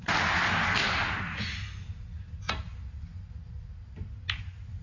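Audience applause breaks out sharply and fades away over about a second and a half. Then come two sharp clicks of snooker balls, a couple of seconds apart.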